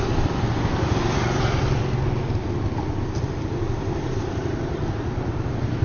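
A road vehicle running steadily on the move: an even low engine hum with road noise.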